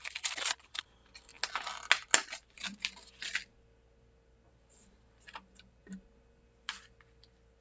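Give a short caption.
Clicks, taps and short rustles of clear stamps and an acrylic stamping block being handled on a desk, with paper rustling.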